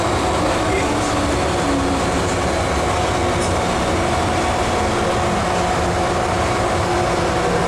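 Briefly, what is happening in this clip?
Hong Kong MTR M-Train subway car running underground, heard from inside the car by the doors: a steady rumble of wheels on track with the whine of the traction motors.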